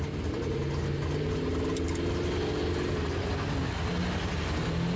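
Truck engine running under light throttle, heard from inside the cab while rolling slowly along a dirt road, its note wavering up and down a little.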